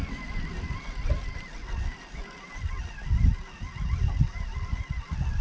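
Wind buffeting the microphone in uneven gusts, over the faint steady whine of a boat's outboard motor running at trolling speed.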